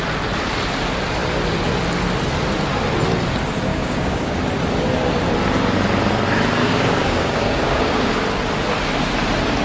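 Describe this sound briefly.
Diesel buses, Leyland Atlantean double-deckers among them, idling at a stop and pulling away, over the steady hiss of traffic on a wet road.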